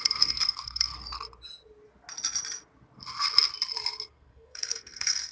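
Small colourful decorative stones clinking and rattling against glass as they are picked out of a glass bowl by hand and dropped into a small shot glass, in four short bursts.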